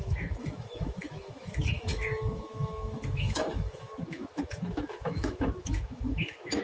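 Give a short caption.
Three sharp clicks, with several softer ticks between them, over faint short bird chirps.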